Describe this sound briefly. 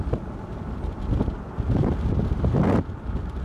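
Wind buffeting the microphone in three strong gusts over a steady low rumble.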